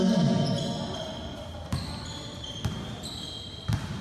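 A voice calls out at the start, then a basketball bounces on the court floor four times, about a second apart. Short, high sneaker squeaks come between the bounces.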